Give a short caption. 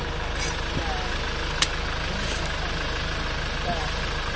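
Outdoor traffic ambience: a steady low rumble.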